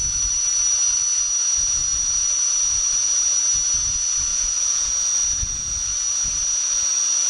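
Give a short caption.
Cordless drill spinning a felt buffing wheel against a copper-nickel mokume gane bowl.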